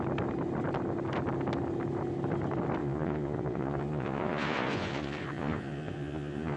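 ATV engine running steadily while riding along a dirt track, with wind buffeting the microphone, heaviest from about four and a half seconds in.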